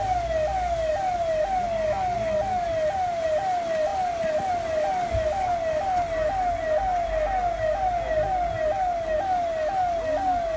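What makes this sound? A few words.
siren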